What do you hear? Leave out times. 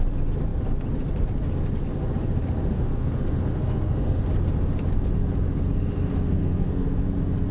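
A truck's diesel engine running under load, heard from inside the cab, its pitch stepping up and down a few times, over a steady haze of tyre noise on a wet road and a thin high whine.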